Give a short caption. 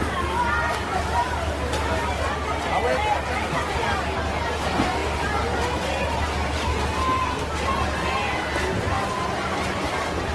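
Many overlapping voices of spectators shouting and calling in an indoor pool hall, over the continuous splashing of swimmers' strokes in a race.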